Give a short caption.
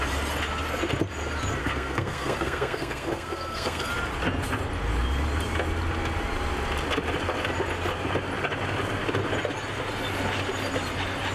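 SDLG wheel loader's diesel engine working under load as the bucket pushes dirt and rock, its note rising and falling, with knocks of stones.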